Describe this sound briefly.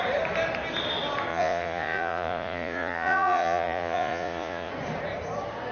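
Referee's whistle in a gym.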